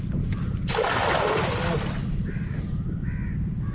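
A hand-thrown cast net landing on the water about a second in: a brief splashing hiss as the spread net and its sinkers hit the surface.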